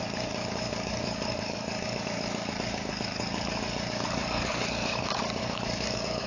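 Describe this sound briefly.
A 25cc two-stroke string-trimmer engine, converted for RC aircraft use and fitted with its stock muffler, running at a steady speed without revving.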